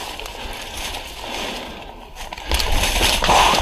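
Footsteps on a dry, leaf-strewn path and leaves and stems brushing against clothing and gear as a person pushes through tall brush. The rustling grows louder in the last second or so.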